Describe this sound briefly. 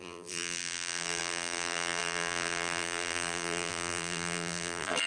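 Wheat-flour batter sizzling as it is ladled onto a hot, ghee-brushed appam pan.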